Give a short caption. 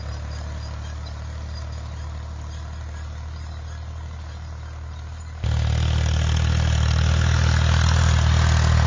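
Tractor diesel engine running steadily under load while pulling a disc plough through the soil.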